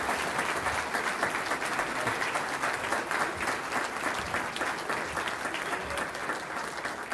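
Audience applauding, many hands clapping densely and steadily, thinning slightly near the end.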